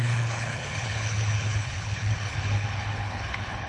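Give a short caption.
ATR 72-600 twin turboprops at takeoff power: a deep propeller drone with a higher whine.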